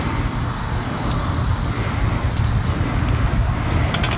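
Steady outdoor background noise with wind buffeting the microphone, and a few light clicks about four seconds in.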